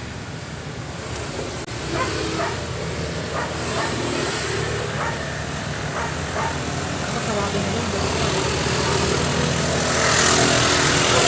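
Steady road traffic noise, swelling near the end as a vehicle passes close by, with faint short sounds scattered through the middle.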